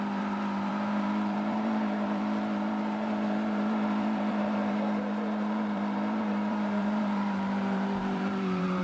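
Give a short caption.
Honda Civic wagon's four-cylinder engine revved hard in a stationary burnout, its front tyres spinning and squealing on the pavement.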